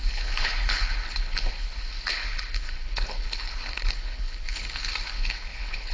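White protective wrap on a new car crackling and rustling as it is peeled by hand off the roof. The sound is a run of irregular, crisp crackles.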